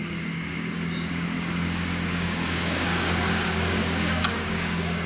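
Small boat engine running steadily, swelling a little in the middle, with one short click about four seconds in.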